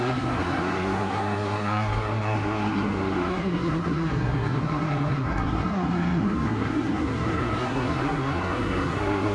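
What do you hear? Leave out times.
Vintage modified race car's engine at racing speed, heard from inside the cockpit.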